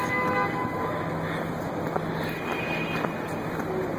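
Heavy street traffic: a steady rumble and hiss of passing vehicles, with a whine of several steady tones that fades over the first second and a short higher tone in the middle.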